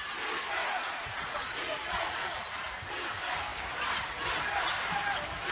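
Steady arena crowd noise with a basketball being dribbled on a hardwood court, the bounces faint under the crowd.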